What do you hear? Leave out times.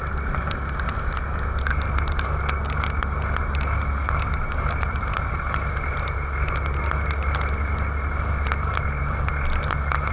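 A boat's engine runs with a steady low hum under the rush of wind and rough sea, with many small scattered clicks and pattering of spray hitting the camera.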